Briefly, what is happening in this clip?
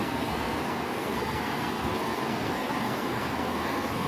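River water rushing over rocks in shallow rapids, a steady rushing noise.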